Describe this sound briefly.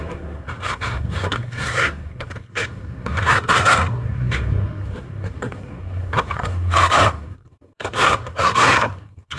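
A steel plastering trowel scraping and smoothing wet cement render on a brick wall, in a series of short, irregular strokes.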